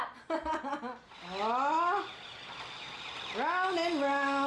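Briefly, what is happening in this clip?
Two siren-like wails.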